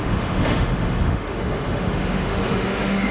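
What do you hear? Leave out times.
Double-decker buses passing close by in street traffic, their engines running as they pull away, over a steady road-traffic hum.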